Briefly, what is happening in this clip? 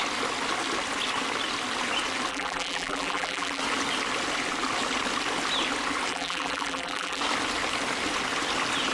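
Water trickling and splashing steadily, like a small stream.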